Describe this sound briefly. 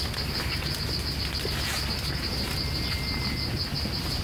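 Insects trilling steadily in the forest, a high, fast-pulsing buzz.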